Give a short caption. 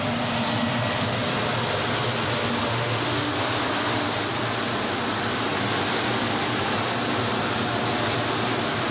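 E60-H textile comber running, its gear drive turning: a loud, steady mechanical hum and clatter with a constant high whine over it.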